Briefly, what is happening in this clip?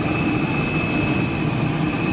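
Jet aircraft turbine running steadily: an even rush of noise with a steady high whine over it.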